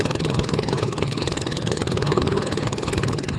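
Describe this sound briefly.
Single-cylinder diesel engine of a two-wheel walking tractor running steadily under load as it pulls a tillage implement through dry soil, with a fast, even firing beat.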